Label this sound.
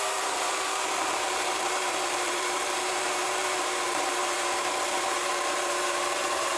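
chainsaw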